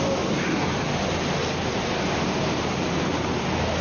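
Waterfall and the stream below it rushing through a narrow rock gorge: a steady, even roar of falling and running water.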